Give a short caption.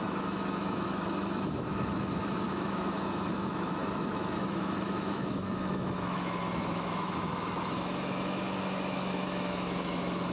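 Small engine of a wooden river boat running steadily under way: an even, unbroken drone with a constant low hum.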